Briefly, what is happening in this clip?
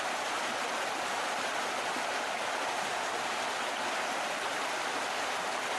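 Steady rush of a shallow stream flowing over stones, an even water noise with no bird calls.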